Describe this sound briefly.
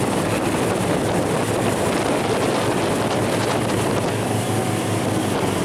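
Motorboat engine running steadily at speed while towing, with rushing wake water and wind buffeting the microphone.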